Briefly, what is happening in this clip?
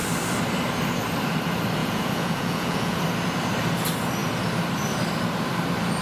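Electric passenger train running, heard from inside the car.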